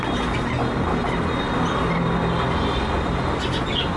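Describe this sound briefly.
Outdoor ambience: a steady low rumble with a thin, steady high tone over it, and a few faint, short bird chirps.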